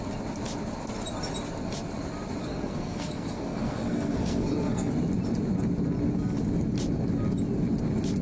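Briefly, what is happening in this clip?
Cabin noise of an Airbus A340-600 landing.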